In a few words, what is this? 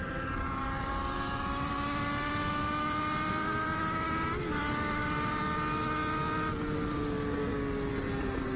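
motorcycle engine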